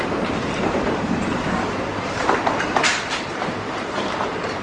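Steady traffic rumble, with a few sharp clatters about two and a half to three seconds in.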